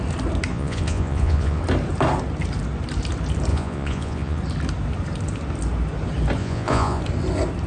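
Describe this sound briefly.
Creamy sauce cooking in a pan and being stirred.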